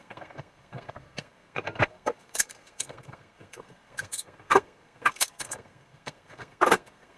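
Irregular sharp metallic clicks and clinks of steel tools and parts being handled, as the collet nut of a tool holder clamped in a vise is loosened with a pliers wrench and the end mill is pulled out. The loudest clinks come about four and a half and six and a half seconds in.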